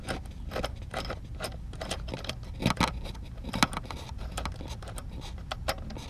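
Small hand tool working a bolt on a GY6 scooter's plastic shroud: irregular light metallic clicks and clinks as the bolt is turned out, with a few louder knocks around the middle.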